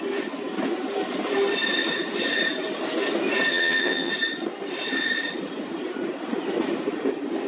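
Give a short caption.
Train carriage running along the line, heard from an open window: a steady rumble of wheels on rail.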